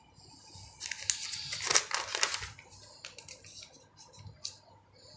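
A notebook page being turned by hand: paper rustling and crinkling, loudest about two seconds in, then a few faint paper ticks.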